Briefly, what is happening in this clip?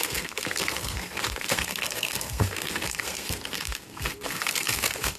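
Plastic bubble-lined courier mailer being pulled open by hand, crinkling and crackling irregularly throughout.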